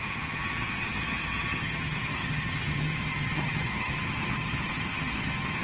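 Food processor motor running steadily, mixing flour and fat crumb with a splash of cold water into pastry dough.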